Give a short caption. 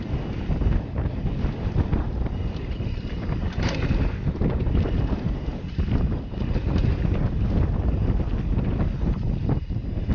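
Wind buffeting the microphone of a camera on a downhill mountain bike at speed, over a steady rumble of knobby tyres on a dirt trail. The bike rattles and knocks over bumps all through.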